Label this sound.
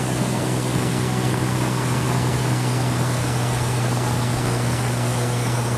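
engine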